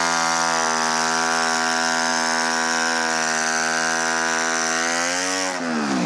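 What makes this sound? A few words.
motorcycle engine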